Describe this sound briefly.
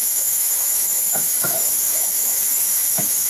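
Kitchen tap running in a steady hiss while dishes are washed.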